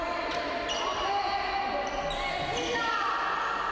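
Handball bouncing on the sports hall floor during play, with voices and several held high-pitched sounds echoing in the hall, one falling in pitch near the end.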